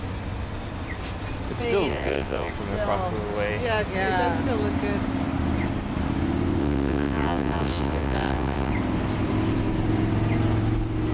East Village, Calgary, AB, Canada - King Eddy - Heart
This is my Village
Tomas Jonsson